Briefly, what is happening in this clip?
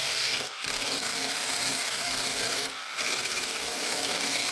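Einhell bench grinder running with the steel edge of a pickaxe blade pressed against its wheel, grinding it sharp.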